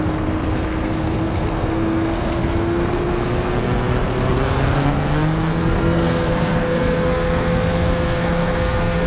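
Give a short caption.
Onboard sound of an 800mm RC Corsair in flight.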